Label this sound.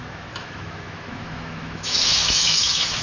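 frying oil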